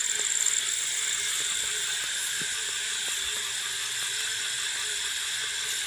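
Chorus of night insects trilling steadily at several high pitches, with a few faint ticks.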